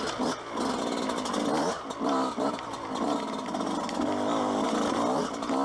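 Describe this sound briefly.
Yamaha YZ125 single-cylinder two-stroke dirt bike engine under way, its pitch rising and falling over and over as the throttle is worked. Frequent short knocks and clatter from the bike run through it.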